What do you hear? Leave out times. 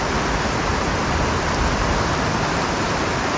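Small mountain creek's water rushing, a steady, even rush with no breaks.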